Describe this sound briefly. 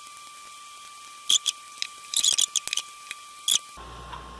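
Scattered light clicks and taps in small clusters, from hands handling a clay-covered glass bottle and small craft tools.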